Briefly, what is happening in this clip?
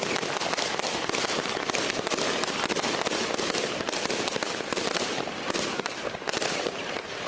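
Consumer fireworks going off in a dense, continuous run of bangs and crackles, with shots launching and bursting in the sky throughout.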